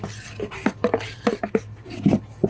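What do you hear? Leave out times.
Scattered knocks, clicks and small splashes as borate powder is scooped from a plastic bucket and broadcast by hand into a swimming pool.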